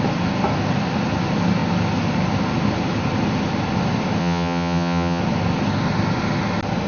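Steady low mechanical hum of a ship's galley machinery, with a couple of faint clinks at the very start.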